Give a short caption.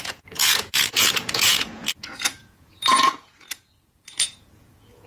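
Hand wrench working the carburettor's half-inch hold-down bolts loose.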